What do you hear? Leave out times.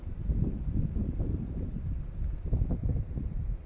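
Wind buffeting the camera microphone: an uneven, gusting low rumble.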